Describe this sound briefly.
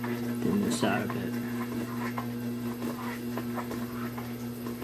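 Electric pottery wheel motor humming steadily under the wet rubbing of hands and a sponge on spinning clay.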